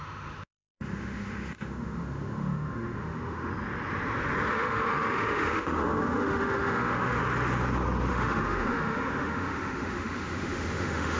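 Aircraft engine noise swelling to a peak about seven and a half seconds in and then easing, a broad rushing hiss over a low rumble. The sound cuts out completely for a moment about half a second in.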